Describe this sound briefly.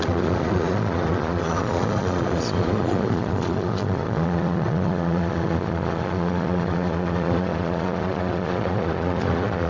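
Steady road and engine noise inside a moving car's cabin.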